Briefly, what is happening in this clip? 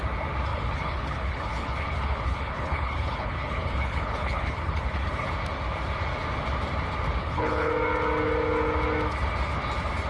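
Steady low rumble of a VIA Rail passenger coach running at speed, heard from inside the car.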